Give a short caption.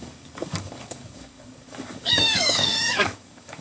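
Kittens play-wrestling: scattered rustles and soft thumps as they scramble over blankets and a sisal scratcher.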